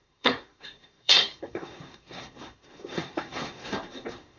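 Small benchtop drill press being laid on its side and shifted into place on a wooden workbench: two sharp knocks about half a second and a second and a quarter in, then a run of lighter clunks and scrapes.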